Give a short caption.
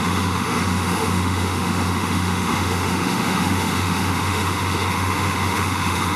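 Komatsu bulldozer's diesel engine running steadily, an even drone with no change in speed.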